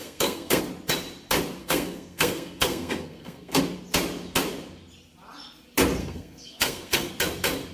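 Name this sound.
hammer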